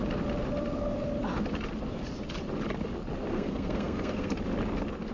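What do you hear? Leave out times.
Wind buffeting the camera microphone over the rattle and clatter of a Husqvarna HC8 electric mountain bike riding down a rocky dirt trail, with many sharp knocks as the bike jolts over stones.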